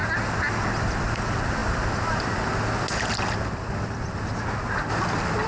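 Ducks quacking, faintly at first, then a loud run of quacks right at the end; a single sharp click about two and a half seconds in.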